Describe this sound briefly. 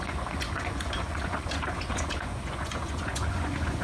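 A lẩu mắm hot pot bubbling on a lit burner, with many small clicks of chopsticks and spoons against bowls as people eat.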